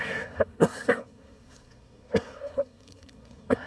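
A man coughing and clearing his throat in thick smoke: a quick run of harsh coughs in the first second, then two more single coughs spaced more than a second apart.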